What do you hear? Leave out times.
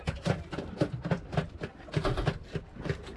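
Irregular knocks and taps on a fibreglass boat deck, over a low, steady rumble of wind and water.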